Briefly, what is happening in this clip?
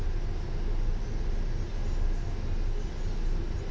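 Steady low rumble of a double-decker bus engine idling, heard from inside on the upper deck while the bus stands at a red light.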